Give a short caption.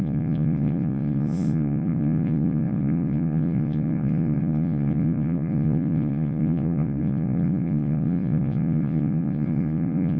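Steady low rumble of a bike ride: road and wind noise picked up by the camera riding along with the bike.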